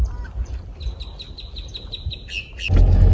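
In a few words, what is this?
bird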